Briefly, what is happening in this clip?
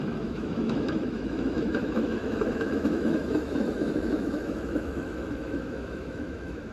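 Two vintage PCC streetcars passing on their rails, one after the other.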